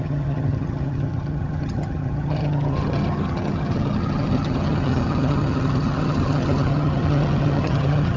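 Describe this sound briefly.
Honda Navi's 109 cc single-cylinder four-stroke engine running while ridden, its note dropping and climbing again several times as the throttle is eased off and reopened.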